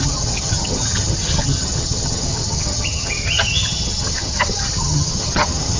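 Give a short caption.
Steady high-pitched insect chorus of forest insects, with scattered faint clicks and a few short chirping calls.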